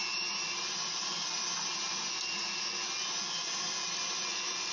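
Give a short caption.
KitchenAid stand mixer motor running at speed 6 with a food grinder attachment, a steady motor whine and gear hum as it grinds cubes of raw beef.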